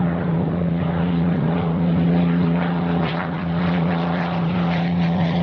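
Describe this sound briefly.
P-51C Mustang's Packard Merlin V-12 engine on low fly-by passes.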